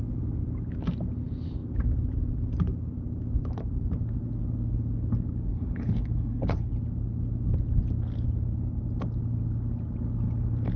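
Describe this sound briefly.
Steady low rumble of a boat's motor running.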